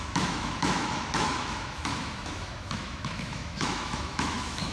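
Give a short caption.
A squash ball hit over and over with a racquet in a solo rally on a squash court.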